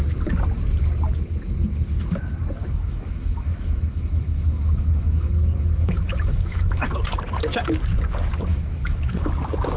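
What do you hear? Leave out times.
Open-air ambience on a small boat on a lake: a steady low rumble of wind on the microphone under a faint, even high hiss.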